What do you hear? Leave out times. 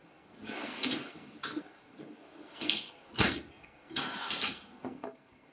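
Rummaging in kitchen cupboards: doors sliding and knocking, and containers being moved about.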